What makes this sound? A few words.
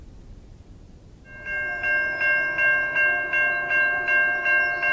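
train horn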